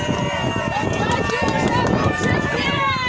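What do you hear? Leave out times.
Several spectators and teammates shouting and calling out at once, their raised voices overlapping into a continuous hubbub of cheering.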